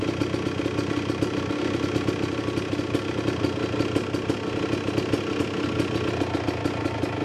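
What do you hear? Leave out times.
Freshly rebuilt 2004 Yamaha YZ250 single-cylinder two-stroke dirt bike engine idling steadily.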